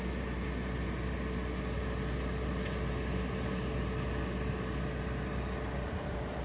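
Fendt 412 tractor's diesel engine running steadily under load while driving a CLAAS Rollant 255 round baler as it picks up cut hay, a constant deep rumble with the baler's machinery running alongside. The deepest part of the rumble eases a little about six seconds in.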